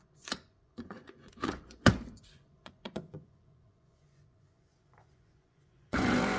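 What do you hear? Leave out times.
A few clicks and knocks.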